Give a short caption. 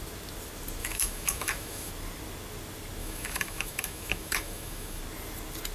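Plastic SA-profile keycaps clicking as they are handled and pressed onto the keyboard's switches, in scattered single clicks.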